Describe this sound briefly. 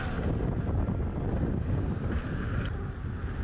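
Wind rushing over an action camera's microphone as a mountain bike rolls fast, its knobby tyres running on pavement, with scattered clicks and rattles from the bike.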